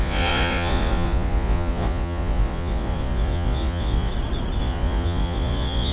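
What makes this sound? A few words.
ambience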